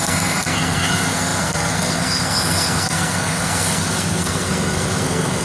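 Crickets chirping in short trains of quick, high pulses, three times, over a steady low hum and hiss, with a few faint clicks.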